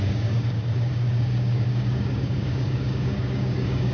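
Dodge Charger SRT Hellcat's supercharged 6.2-litre V8 idling steadily with a low, even rumble, just after being started.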